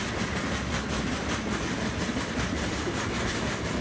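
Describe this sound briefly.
Freight train's open-top gondola cars rolling past on the near track: a steady rumble of steel wheels on rail with a continuous run of clickety-clack over the rail joints.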